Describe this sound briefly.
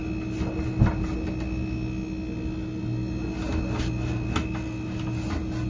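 Toothbrush scrubbing the refrigerator's coils: irregular scratches and clicks of bristles and plastic against the metal.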